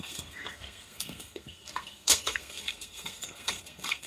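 Scattered metallic clicks and clinks of a T-handle wrench on the cylinder-head nuts of a Hero Honda 100 cc engine as they are tightened, the sharpest about two seconds in.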